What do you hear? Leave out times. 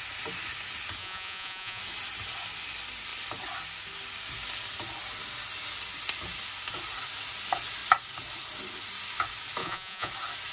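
Sliced mushrooms and onions sizzling as they sauté in a nonstick frying pan, with a spatula stirring and tapping against the pan.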